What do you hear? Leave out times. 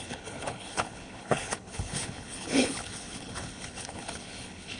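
Paper being handled and folded: irregular rustling and crinkling with small clicks as a sheet of craft paper is creased and turned, with a couple of slightly louder rustles.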